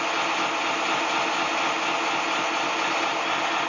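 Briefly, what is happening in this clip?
Small electric water pump of an RC fire truck running steadily with a buzzing, rasping drone while its monitor sprays water and foam.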